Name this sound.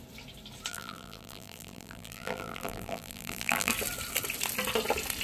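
frying meat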